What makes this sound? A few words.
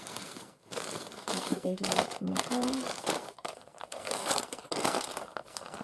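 plastic bag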